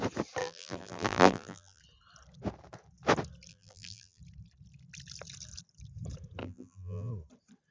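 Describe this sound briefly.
Stones and gravel knocking and scraping as they are dug through and handled, in irregular clicks and short scrapes, with low rumbling bumps from the phone being moved about.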